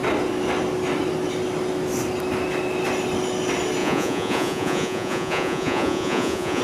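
Bombardier R142 subway car running at speed through a tunnel, heard from inside the car: a loud steady running noise with a steady hum held throughout, and frequent sharp clicks and clacks as the wheels cross rail joints.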